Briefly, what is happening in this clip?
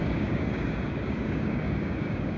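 New York City subway train rumbling along the steel elevated track as it pulls through and away from the station, with a steady high whine over the rumble.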